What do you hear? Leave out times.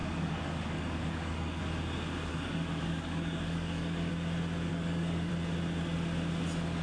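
Mitsubishi Fuso Fighter diesel truck engine running steadily as the loaded truck drives slowly through a bend and draws close.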